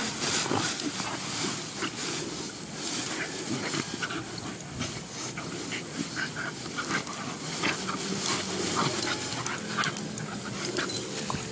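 Two puppies play-fighting in grass, heard faintly: soft scuffling and rustling with short clicks that grow sharper and more frequent near the end.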